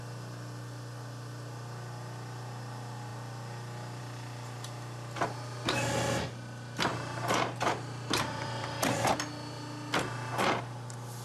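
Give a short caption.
A 29-inch Challenger guillotine paper cutter, about 40 years old, with its motor humming steadily.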